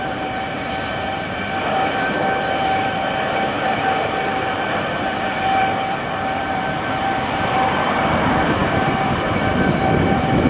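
Vickers VC10's four rear-mounted Rolls-Royce Conway jet engines running with a steady high whine over a rumble, the roar growing louder in the last few seconds as the engines are run up to roll.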